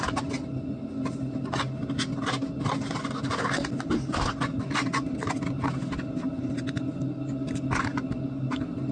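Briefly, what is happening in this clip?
Hands handling small cardboard boxes and paper packets on a table: scattered clicks, taps and crinkles of card and packaging, over a steady low hum.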